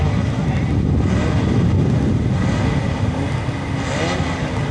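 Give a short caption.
Classic Mini racing cars' engines running and revving as a pack: a low rumble that swells several times.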